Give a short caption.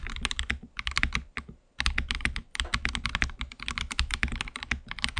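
Fast typing on mechanical keyboards fitted with AKKO keycaps: a continuous clatter of keystrokes on three different boards in turn.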